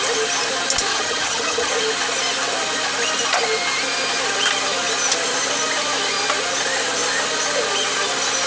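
Small metallic clicks and taps of a screwdriver and headlight mounting parts against a chrome grille's headlight bucket: two quick clicks about half a second in, a sharper one about three seconds in, and a few lighter ones after. A steady background hum runs underneath.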